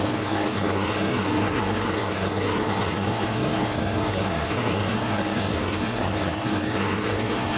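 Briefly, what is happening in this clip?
Submerged-arc welding machine running along the seam of a tapered steel lamp pole: a steady mechanical noise over a low electrical hum.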